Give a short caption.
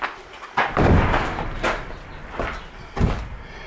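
A door being handled and pushed shut.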